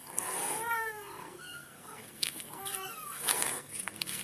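Cats meowing: about three short, high meows that bend in pitch, with short rustling noises between them.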